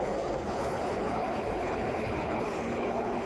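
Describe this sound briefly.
Taipei Metro train running along an underground station platform: a loud, steady rumble of wheels on rail.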